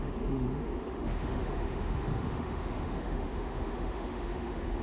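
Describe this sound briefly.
Northern Class 158 diesel multiple unit rolling past, a steady rumble of its diesel engines and wheels on the rails.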